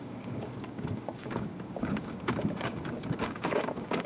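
Stroller wheels rolling over the boards of a wooden footbridge, with walking footsteps: a run of irregular clacks and knocks that grow louder in the second half, the loudest about three and a half seconds in.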